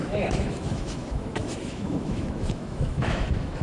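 Handling noise on a live microphone: scattered light knocks and low thumps, with faint voices under them.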